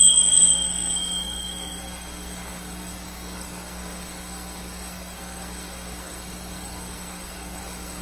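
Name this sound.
bell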